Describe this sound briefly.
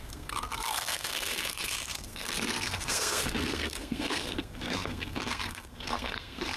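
Close-miked biting into a McDonald's raspberry cream cheese pie.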